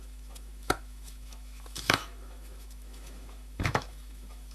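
Scalpel blade cutting a thin strip of felt against a bench mat: three sharp taps spread over about three seconds, over a steady low hum.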